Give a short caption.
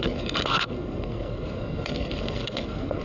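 Steady low engine rumble from the crane working the tree removal.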